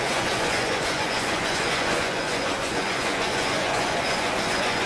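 Large vintage stationary engine running close by: a loud, steady, fast mechanical clatter.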